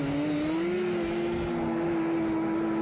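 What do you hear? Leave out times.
1979 Scorpion Whip TKX snowmobile's two-stroke engine running under way, its pitch climbing and sagging several times as the throttle is worked along the trail. It is sped up by double-speed playback.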